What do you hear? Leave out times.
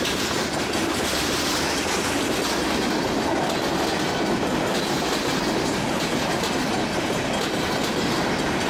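Freight train's boxcars and covered hoppers rolling past steadily, a continuous rumble with the clickety-clack of wheels over rail joints.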